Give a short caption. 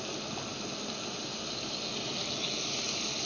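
Thinly sliced beef brisket sizzling steadily on a hot stone grill pan as the raw slices are laid on.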